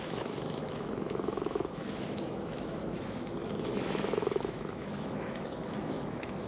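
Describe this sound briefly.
Orange-and-white cat purring steadily while being stroked on the head and chin, a sign of contentment.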